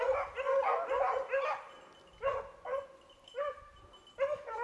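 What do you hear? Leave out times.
A pack of beagles baying in full cry while running a rabbit's track, many voices overlapping.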